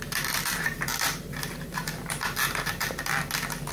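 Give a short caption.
Cardboard 3D puzzle pieces being handled and fitted together: scattered light clicks and taps with short scraping, rustling strokes as tabs are pushed into slots.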